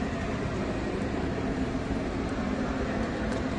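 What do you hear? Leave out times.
Shacman heavy truck's diesel engine idling steadily, a low even hum with a constant pitch.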